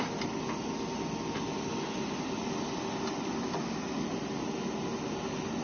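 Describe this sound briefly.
JCB 3DX Super backhoe loaders' diesel engines running steadily under digging load, with a few sharp knocks of the bucket against soil and rock.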